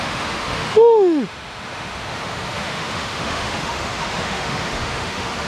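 Coban Rondo waterfall: a steady rush of falling water. About half a second in, a brief loud pitched sound rises slightly and then falls steeply for about half a second, and the water noise dips briefly after it.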